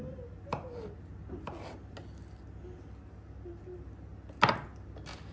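Kitchen handling sounds: a few separate knocks and clatters of things set down and handled on the counter, the sharpest about three-quarters of the way through, over a low steady hum.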